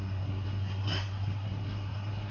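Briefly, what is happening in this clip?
Metal wrench clicking and ticking as the tight 17 mm bolt on the power steering pump's high-pressure line is worked loose and turned out.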